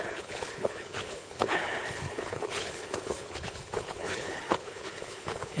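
Footsteps on a loose, stony gravel trail, uneven steps of someone climbing a steep path.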